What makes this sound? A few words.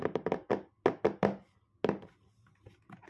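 finger tapping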